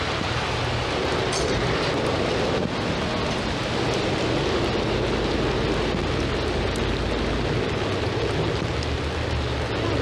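Steady rain falling, an even hiss, with a couple of brief taps about one and a half and two and a half seconds in.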